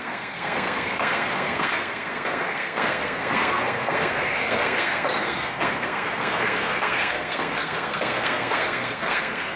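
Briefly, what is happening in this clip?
Passenger train coaches rolling slowly past, their steel wheels clicking over the rail joints.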